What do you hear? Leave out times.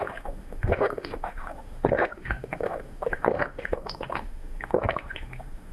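Wet sucking, slurping and swallowing sounds: liquid being drunk through the spout of a glass bird-shaped straw cup. Irregular mouth clicks and smacks come thick and fast throughout.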